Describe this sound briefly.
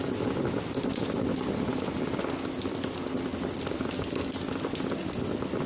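Wood fire burning in a fireplace: irregular crackles and small pops of burning logs over a steady low hum.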